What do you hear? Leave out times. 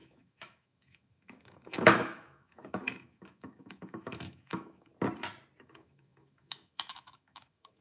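Screwdriver and plastic switch plate being handled while a wire is fastened under a switch's terminal screw: irregular small clicks and knocks.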